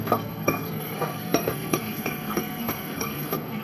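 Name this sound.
cutlery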